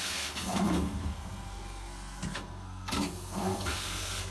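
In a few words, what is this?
stamping press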